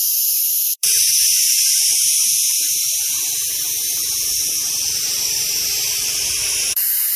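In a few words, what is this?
sandblaster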